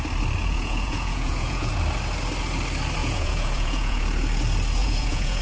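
A large bus engine idling close by: a steady low rumble with street traffic noise around it.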